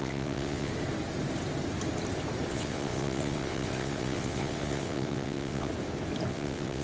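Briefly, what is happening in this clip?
Shallow creek water running steadily.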